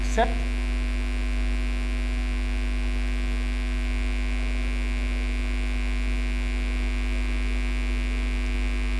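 Loud, steady electrical mains hum with a stack of steady overtones, unchanging throughout.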